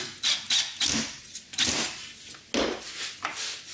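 Cordless screwdriver driving a screw through a plastic roller-blind bracket into soft wood in a run of short, sharp bursts, with one sharp click about three quarters of the way in.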